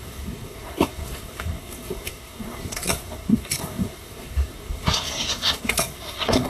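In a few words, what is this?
rustling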